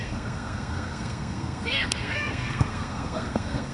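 Distant voices calling out across a youth soccer field, with two short high-pitched calls about two seconds in and a sharp click just after, over a steady low rumble.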